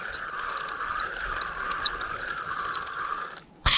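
A steady, high chorus of calling frogs, pulsing slightly, with many short bird chirps over it. Near the end it cuts off abruptly and two sharp knocks follow.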